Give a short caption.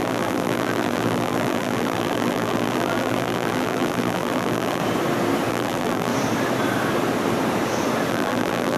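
Steady, unchanging hum and rush of a stationary 185 series electric train's onboard equipment running while it stands at the platform.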